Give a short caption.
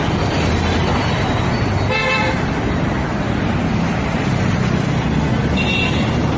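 Busy city road traffic: motor scooters and cars passing steadily.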